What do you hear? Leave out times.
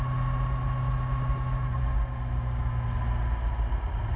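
Yamaha YZF-R1 inline-four engine running at a steady highway cruise, with a high whine over the exhaust note and wind rush.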